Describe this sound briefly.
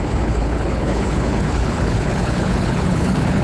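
A line of diesel farm tractors, among them a Claas and a red International, driving past one after another with their engines running steadily and engine and transmission notes rising and falling as each goes by. There are two short sharp knocks.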